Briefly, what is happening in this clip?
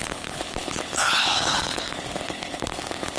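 Irregular crackling and sharp clicks from wind and handling noise on a GoPro's microphone.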